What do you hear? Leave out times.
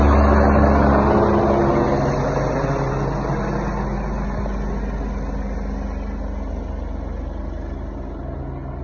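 Leonardo helicopter flying low directly overhead.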